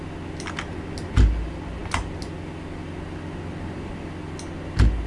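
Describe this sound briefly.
Computer mouse clicking on a desk: several scattered, sharp clicks.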